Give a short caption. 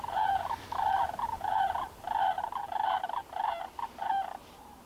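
Greater sandhill cranes calling.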